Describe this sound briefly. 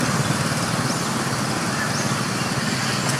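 Steady, faint outdoor background noise, with a few short, faint high chirps.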